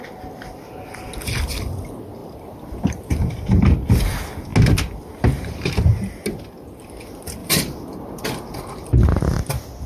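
A series of irregular knocks and thumps from handling gear and catch aboard a small boat. The loudest comes about four and a half seconds in and another near the end, with smaller bumps between.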